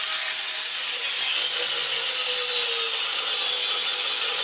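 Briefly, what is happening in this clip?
Continuous abrasive rubbing on wood, as in sanding or rubbing down a wooden chair.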